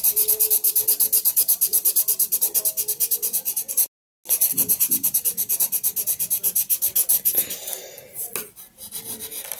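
Red colored pencil shading on paper in quick back-and-forth strokes, about ten a second. The sound cuts out completely twice for a moment, and the strokes grow fainter near the end.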